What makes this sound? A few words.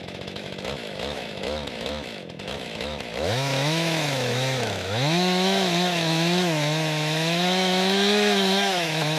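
chainsaw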